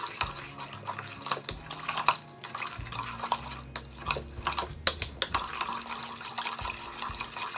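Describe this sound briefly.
A spatula stirring milk with sugar and yeast in a bowl, with irregular knocks and scrapes against the sides and the liquid swishing: the sugar is being mixed in to dissolve.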